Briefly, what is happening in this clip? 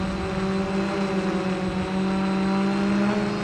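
DJI Phantom FC-40 quadcopter's motors and propellers in flight, a steady buzzing hum picked up close by the camera mounted on the drone.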